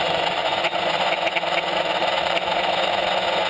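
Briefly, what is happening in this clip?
Electric motors and propellers of a multirotor tricopter, heard up close from its onboard camera.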